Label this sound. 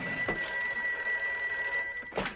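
telephone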